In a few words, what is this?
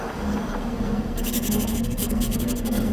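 quill pen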